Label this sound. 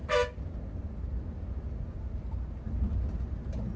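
bus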